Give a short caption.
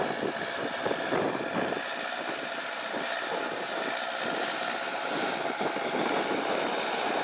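Marshall 802 tractor's diesel engine running steadily under load as it pulls a plough through stubble.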